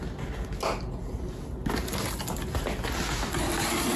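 Cardboard box flaps being handled and pulled open: faint rustling of cardboard, with two brief scraping sounds about a second apart.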